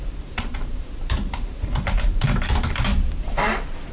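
Typing on a computer keyboard: a faint, irregular run of keystrokes as a word is typed out.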